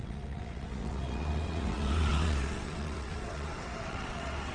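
A motor vehicle passing close by on a road, its low engine rumble swelling about two seconds in and then fading, over steady traffic noise.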